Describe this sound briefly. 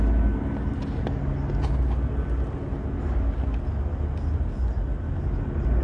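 A steady low engine drone over outdoor background noise.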